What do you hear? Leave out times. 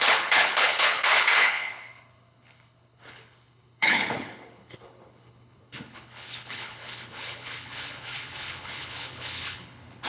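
Body hammer striking a metal fender with a dolly held directly behind it, hammer-on-dolly work to flatten a high spot.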